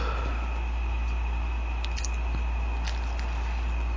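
Close-miked chewing on a mouthful of burger: soft, wet mouth sounds with a few faint small clicks, over a steady low hum.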